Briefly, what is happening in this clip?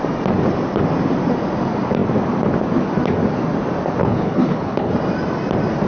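Aerial fireworks shells bursting in a dense barrage, heard from about 2.5 km away: many sharp bangs and crackles in quick succession over a continuous rolling noise.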